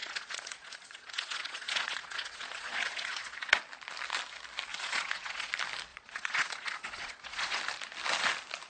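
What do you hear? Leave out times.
Padded plastic mailing bag crinkling and tearing as hands pull it open.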